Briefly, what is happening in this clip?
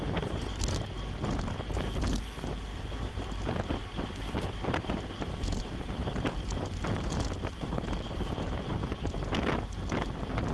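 Steady wind buffeting a camera microphone on a road racing bike moving at about 26 to 31 mph, with scattered clicks and knocks.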